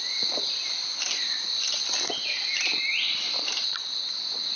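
Steady high-pitched insect chorus, with two sharp clicks and a few short rising whistle-like calls.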